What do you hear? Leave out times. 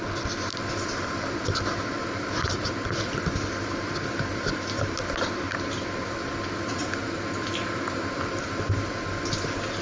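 Electric oven running with a faint steady hum.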